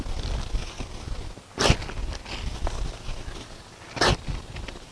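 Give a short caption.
A steel shovel scooping horse manure from a tractor's front-loader bucket.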